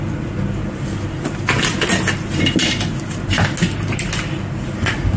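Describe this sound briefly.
Light metallic clicks and clinks from an electric scooter's red rear disc-brake caliper and brake cable being handled.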